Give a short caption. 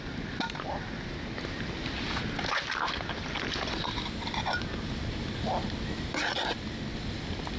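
Food sizzling in a pan, with a utensil stirring and scraping it and clinking against the pan in a dozen or so short, scattered strokes.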